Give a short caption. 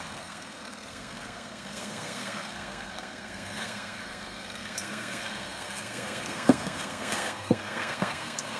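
Land Rover Discovery 3 engine running at low speed as the vehicle crawls over a rocky step.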